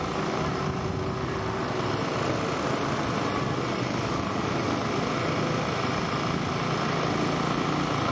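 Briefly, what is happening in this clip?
Komatsu hydraulic excavator's diesel engine running steadily while it digs, a constant low engine note under outdoor noise.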